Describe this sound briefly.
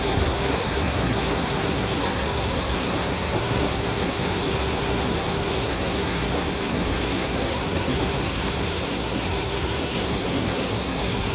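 Artificial waterfall pouring into a shallow urban stream: a steady, even rush of falling water that does not change.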